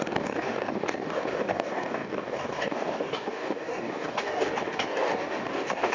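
Railway carriage running along the track: a steady rumble of wheels on rail, with scattered sharp clicks that come several in quick succession near the end.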